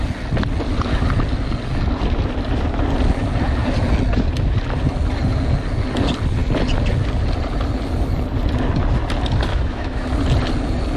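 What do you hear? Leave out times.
Mountain bike rolling downhill on a dry dirt and rock trail: a steady rumble of tyres on the ground and the bike rattling, with wind on the microphone and scattered short clicks and knocks from the trail.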